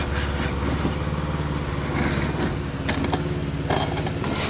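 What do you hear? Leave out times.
Scrapes and light metallic clinks from a Honda ATC185s recoil starter's pulley and housing being handled and turned, a few short ones scattered through, over a steady low mechanical hum.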